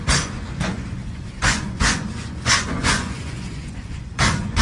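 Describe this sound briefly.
HO-scale model freight train wagons rolling along the track.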